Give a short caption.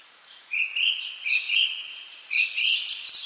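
Several songbirds singing at once: a dense chorus of overlapping high chirps and short trilled phrases.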